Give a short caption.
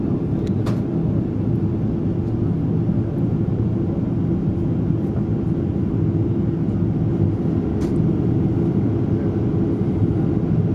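Steady cabin noise inside a Boeing 777-200ER descending on arrival: a low, even rumble of its twin turbofan engines and the airstream over the fuselage, with a few faint ticks.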